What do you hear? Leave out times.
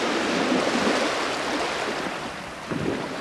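Small sea waves lapping and splashing in irregular little slaps, over a steady hiss of wind on the microphone.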